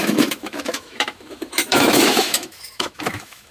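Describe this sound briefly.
Dishes and utensils clinking and knocking as they are handled.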